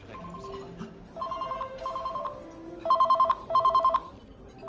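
Mobile phone ringtone ringing from inside a handbag: a trilling ring in pairs of short bursts, muffled at first and much louder from about three seconds in.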